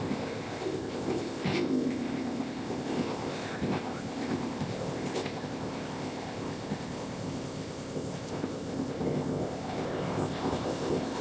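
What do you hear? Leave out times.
Steady running noise of a KRL electric commuter train heard from inside the carriage while it is under way, with occasional clicks from the wheels crossing rail joints.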